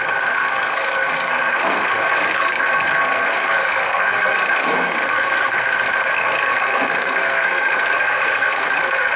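A loud, steady machine hum with several held tones. Over it come a few sharp knocks of a knife striking the cutting board, about two seconds in, near the middle and again a couple of seconds later.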